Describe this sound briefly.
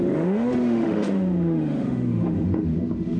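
Turbocharged BMW M50 straight-six, its muffler deleted and exhausting through a 3-inch turbo-back pipe, resonator and blast pipe, being revved.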